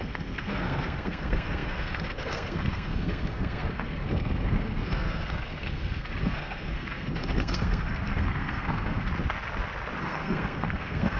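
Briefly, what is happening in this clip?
Hardtail mountain bike rolling over a gravelly dirt trail: a steady rumble and crunch of tyres on loose gravel, mixed with wind on the microphone.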